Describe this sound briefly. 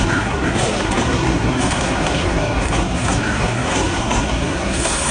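Freight wagons rolling past at close range: a steady rumble of steel wheels on the rails with clickety-clack over the rail joints, and a few brief high wheel squeals.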